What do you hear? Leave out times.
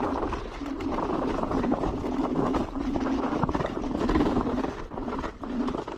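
Electric scooter riding noise: wind on the microphone and road noise.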